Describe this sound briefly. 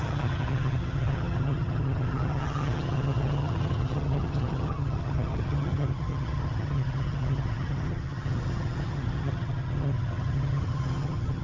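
Yamaha FJR1300 motorcycle's inline-four engine running steadily at low road speed, with wind rushing over the microphone.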